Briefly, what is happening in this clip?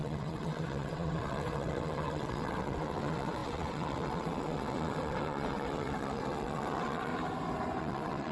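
Light two-bladed police helicopter flying low overhead, its rotor and engine sounding loud and steady.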